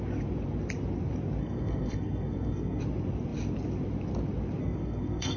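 A man chewing a mouthful of pasta, with a few faint ticks of cutlery. Near the end come two sharp clinks of a metal spoon against a ceramic bowl.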